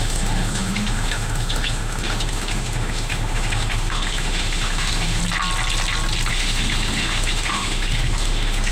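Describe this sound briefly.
Whole cornflour-coated barramundi (siakap) deep-frying in hot oil in a wok.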